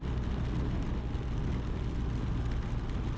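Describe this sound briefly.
BMW R1250 GS Adventure's boxer-twin engine running steadily at cruising speed under wind rush on the helmet-height camera.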